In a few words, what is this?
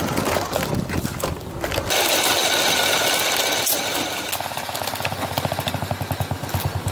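rooster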